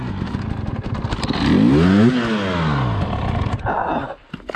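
Dirt bike engine revving up once and falling back while the bike lies down on its side. About four seconds in the engine sound drops away sharply, followed by a few clicks and scrapes.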